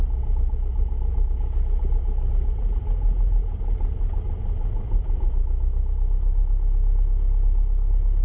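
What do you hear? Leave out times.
Single-engine light aircraft's piston engine and propeller running steadily at low taxi power, heard from inside the cockpit.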